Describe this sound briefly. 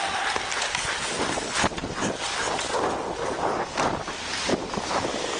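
Ice hockey skate blades carving and scraping across the rink, with wind rushing over a helmet-mounted camera's microphone as the player skates, and scattered sharp clacks of sticks and puck on the ice.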